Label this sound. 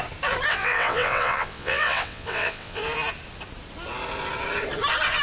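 badger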